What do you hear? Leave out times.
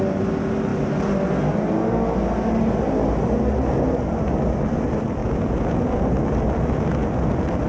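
Folk-race car engines running hard on a wet gravel track, heard from the car's roof with wind and tyre noise.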